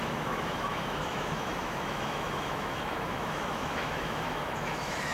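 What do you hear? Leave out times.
A passenger train at a station platform, a steady rumble with a low hum.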